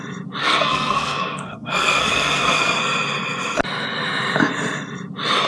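A person breathing loudly and slowly right against the microphone, in long hissing breaths about a second or two each. A single sharp click sounds about three and a half seconds in.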